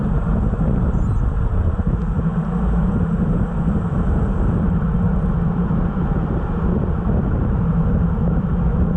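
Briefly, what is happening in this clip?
Steady rush of wind over the microphone together with the hum of tyres and drivetrain of a road bike riding in a racing pack at about 25 to 29 mph.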